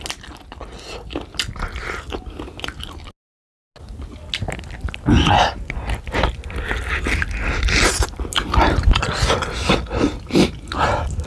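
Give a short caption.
Close-miked eating of stewed cow's foot held by hand: repeated biting, tearing and chewing of the meat and tendon with irregular mouth smacks.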